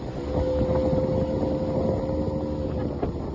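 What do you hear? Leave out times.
Small open motorboat running at speed, its engine and the water rushing past the hull, with wind on the microphone.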